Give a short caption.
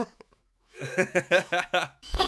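A man gagging and dry-heaving in spasms at the stench while pulling hair out of a clogged shower drain, mixed with another man laughing hard.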